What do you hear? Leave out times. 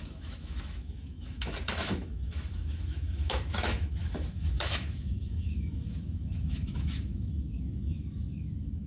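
Small fire of cardboard and kindling burning in an open fire pit, with scattered sharp crackles and snaps, some close together, under a steady low rumble of wind on the microphone.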